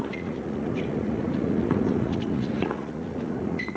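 Tennis rally: sharp racket-on-ball hits about a second apart over the steady hush of an arena crowd.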